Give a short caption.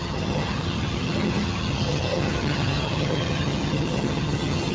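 Florida East Coast Railway intermodal freight cars, double-stacked containers and trailers on well cars and flatcars, rolling past at close range: a steady rumble of steel wheels on the rails with a faint wavering wheel squeal.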